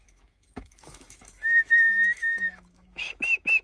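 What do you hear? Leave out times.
A person whistling: one long held whistle with a brief break.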